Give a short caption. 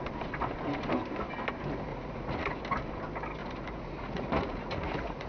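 SUV driving slowly over a rough, rutted dirt track, heard from inside the cabin: a steady low engine hum with frequent knocks and rattles as the suspension and body take the bumps.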